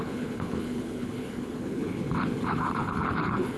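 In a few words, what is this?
pen writing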